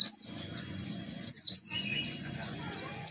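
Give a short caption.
A white-eye (pleci) singing in bursts of rapid, high-pitched twittering, each made of quick downward-sliding notes, with short pauses between the bursts.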